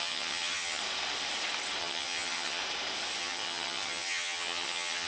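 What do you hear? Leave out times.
Silkworm cocoon cutting machine running steadily: a continuous rasping, sawing noise over a low hum, with a high hiss that pulses at regular intervals as the cocoons are sliced open.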